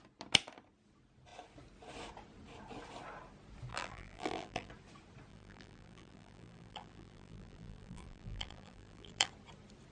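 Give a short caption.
Scattered sharp clicks and taps with a few short rustles: multimeter test probes and their leads being handled on a desk. A faint low hum runs underneath.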